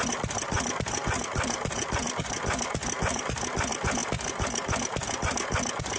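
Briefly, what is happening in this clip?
1926 International Harvester M type 3 hp single-cylinder stationary engine running on a petrol-kerosene mix, a steady rhythmic mechanical clatter.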